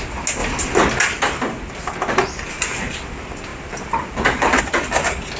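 Scattered light clicks and knocks from hands handling an electric scooter's handlebars and grips, with a cluster of them around four and a half to five seconds in.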